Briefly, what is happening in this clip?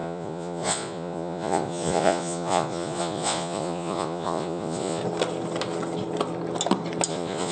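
An American Bully eating from a metal pan, with wet chewing and licking and the pan knocking and scraping many times, over a steady mechanical hum.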